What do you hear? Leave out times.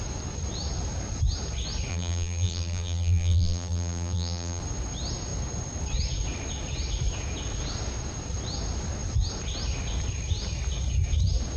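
Outdoor ambience.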